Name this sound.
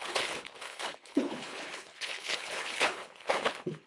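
plastic bag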